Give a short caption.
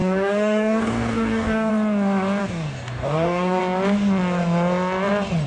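Classic Volvo saloon rally cars driven flat out on gravel, their engines revving hard, with the pitch climbing and dropping over and over through gear changes and corners. The sound breaks off abruptly several times where one passage gives way to another.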